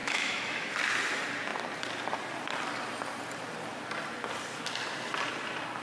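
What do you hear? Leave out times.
Ice hockey practice sounds: sharp cracks of a stick striking pucks and pucks hitting the goalie's pads, with skate blades scraping the ice in between, and indistinct voices.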